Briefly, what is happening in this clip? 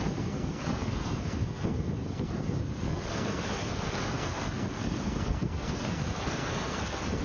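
Steady rush of a swollen, fast-flowing river in flood, churning with whitewater, mixed with wind buffeting the microphone.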